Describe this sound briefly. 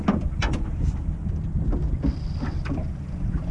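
Wind buffeting an open-air microphone on a boat, a heavy low rumble throughout.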